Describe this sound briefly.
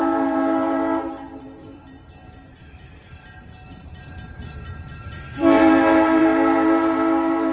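Diesel locomotive air horn sounding two long blasts for a grade crossing, over the rapid steady ringing of the crossing bell and the low rumble of the approaching train.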